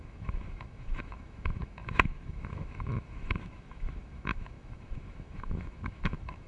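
Footsteps crunching along a dirt trail strewn with dry leaves and patches of snow, about two a second, with one sharper crunch a little past one and a half seconds in, over a low rumble of wind and movement on the camera mic.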